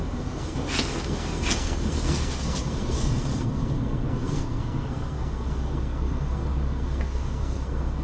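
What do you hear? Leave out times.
A six-wheel-drive Scania off-road truck's diesel engine running steadily, heard from inside the cab as it drives slowly over packed snow.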